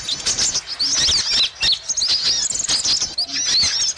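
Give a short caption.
Konin sunbirds calling: a loud, unbroken stream of rapid, high-pitched chirps and twitters, many calls overlapping, in a lure-call recording meant to draw sunbirds in.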